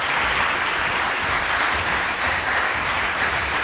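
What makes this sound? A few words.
audience applause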